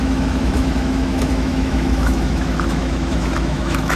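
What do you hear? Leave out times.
Steady mechanical hum: a constant tone over a low rumble that does not change, with a few faint clicks here and there.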